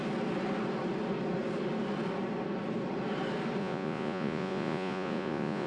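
Harrier's Rolls-Royce Pegasus engine heard from inside the cockpit as the jet hovers and turns in place: a steady, even hum of many tones over a bed of noise.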